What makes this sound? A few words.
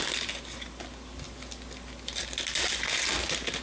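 card pack wrapper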